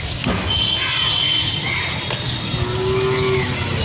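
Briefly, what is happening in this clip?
Birds chirping repeatedly.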